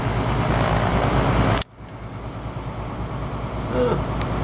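A motor yacht's engines drone steadily under a hiss of wind and water while the boat is underway. About two seconds in, the whole sound cuts out abruptly and then fades back in.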